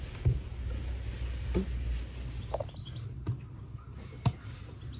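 A few soft knocks and taps from handling a metal baking pan while strawberry halves are pressed into the batter, the first the loudest. Small birds chirp from about halfway through.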